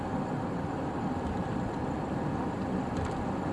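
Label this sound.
car interior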